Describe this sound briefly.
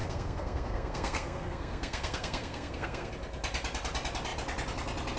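Motorboat engine running loud under way, with a rapid, even beat of its firing pulses.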